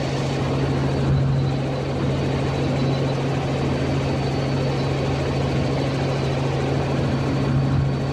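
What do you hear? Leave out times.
Helicopter in flight heard from inside the cabin: a loud, steady drone of rotor and engine with a constant low hum.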